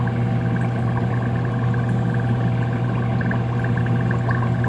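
Steady electric hum of aquarium equipment, such as an air pump or water pump, with faint bubbling and small ticks of moving water.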